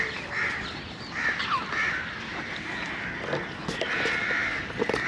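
Crows cawing repeatedly, a string of harsh calls throughout.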